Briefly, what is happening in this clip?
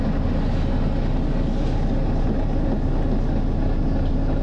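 Volvo B9TL double-decker bus on the move, heard from inside.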